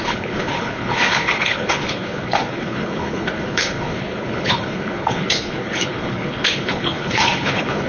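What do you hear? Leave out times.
Gold panning in a plastic gold pan over a tub of water: quiet swishing and sloshing as the pan is swirled and dipped.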